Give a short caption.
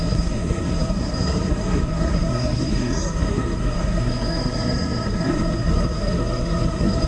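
Helicopter in cruising flight, heard from inside the cabin: a steady low rumble of engine and rotor with several constant whining tones over it.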